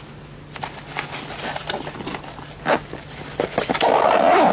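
Backpack zipper pulled shut along the top pocket in one long pull of about a second, near the end, after some quiet rustling of the pack's fabric and a couple of light clicks.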